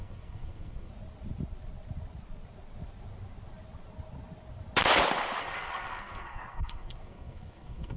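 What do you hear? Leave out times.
FN 509 9mm semi-automatic pistol firing 115-grain full-metal-jacket rounds in slow, deliberate single shots.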